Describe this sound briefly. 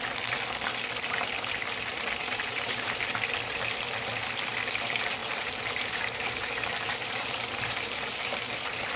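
Flour-breaded chicken pieces shallow-frying in oil in a pan: a steady sizzle that slowly grows quieter.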